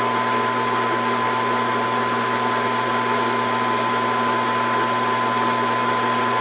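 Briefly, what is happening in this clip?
Grizzly G4003G metal lathe running steadily, geared for cutting 28 threads per inch, with a constant hum and a high whine from its motor and gear train.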